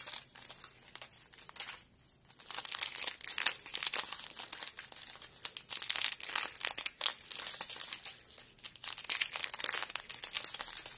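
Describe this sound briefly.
Small plastic packs of diamond-painting drills crinkling as they are handled and sorted one after another.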